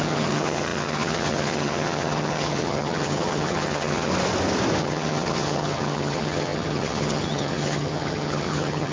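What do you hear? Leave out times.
Large motor yacht running fast through choppy sea: a steady engine drone under the rush of hull spray and waves.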